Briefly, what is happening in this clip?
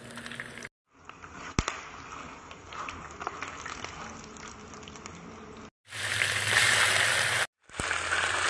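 Whole spices and curry leaves sputtering in hot oil in a pan, in short clips broken by abrupt cuts.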